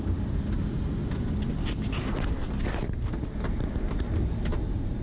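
Lamborghini Huracán's V10 engine and road noise heard from inside the cabin while driving, a steady low drone with scattered short clicks in the middle.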